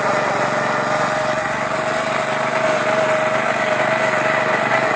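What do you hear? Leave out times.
Petrol engine of a Laplosh vertical-tine motor cultivator, a Champion 160 VK, running steadily under load while its tines churn damp soil.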